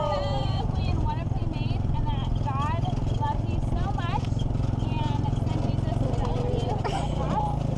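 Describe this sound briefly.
Steady low drone of a small engine pulling an open cart along a dirt road, with road rumble under indistinct chatter and laughter.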